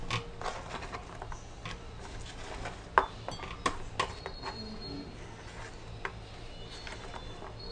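Raw potato sticks scooped by hand off a cutting board and dropped into a glass bowl: scattered light clicks and clacks of potato against glass and board, with a sharper knock about three seconds in.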